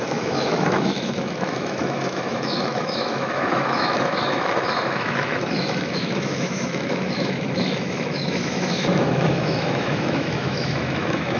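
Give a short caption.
A gas torch flame hisses steadily as it heats a steel compass joint for soldering.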